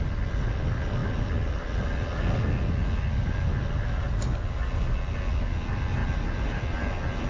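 Steady wind rush over the microphone and tyre rumble from a mountain bike riding at speed on a cross-country trail.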